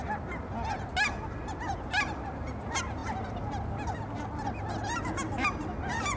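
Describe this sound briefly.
A flock of cackling geese calling.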